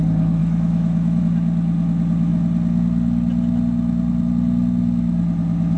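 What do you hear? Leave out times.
Modified Porsche 996 Twin Turbo's twin-turbocharged flat-six idling steadily.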